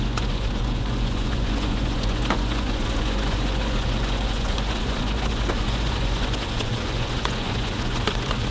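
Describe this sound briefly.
Heavy rain and hailstones pelting a moving vehicle: a steady downpour hiss over a low road drone.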